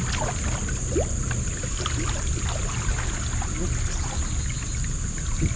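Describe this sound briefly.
Light splashing and small clicks as a hooked bass is played beside a bass boat.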